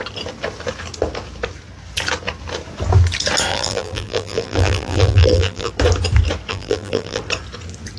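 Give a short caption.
Close-miked eating: cold buckwheat noodles slurped in loud bursts, with chewing and light clinks of a spoon and chopsticks between them.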